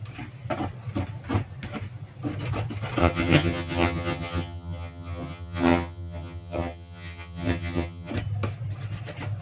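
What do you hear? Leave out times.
Pestle grinding chili spice paste in a shallow cobek mortar: repeated gritty scraping and rubbing strokes.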